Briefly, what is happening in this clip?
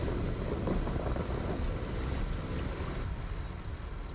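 Pickup truck driving on a rough forest road: a steady engine and tyre rumble with frequent small jolts and rattles, and wind buffeting the microphone.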